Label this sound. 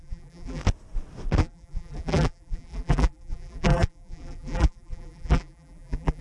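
cat footsteps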